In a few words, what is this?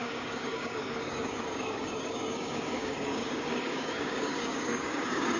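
RC car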